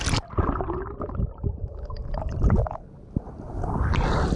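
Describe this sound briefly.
A swimmer doing front crawl in a pool: steady splashing of arm strokes and kicks.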